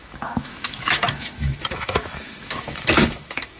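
Hard plastic miniature sprues being handled: a few light, irregular clicks and knocks as the frames are picked up and turned over in the hand, the loudest a little past halfway.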